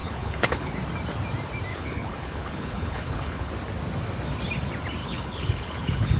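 Outdoor ambience: a steady low rumble with scattered faint bird chirps, and one sharp click about half a second in.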